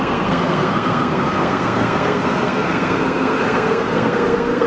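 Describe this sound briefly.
Seoul Subway Line 9 electric train pulling out of an underground station: a steady rumble of the moving train.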